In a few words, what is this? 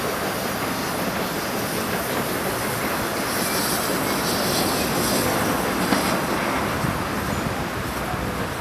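steam locomotive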